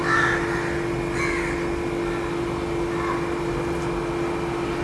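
Crows cawing: a short call at the start, another about one and a half seconds in and a fainter one about three seconds in, over a steady low electrical hum.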